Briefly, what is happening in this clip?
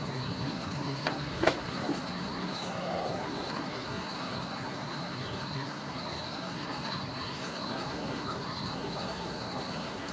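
Insects chirping in a steady, high, pulsing trill.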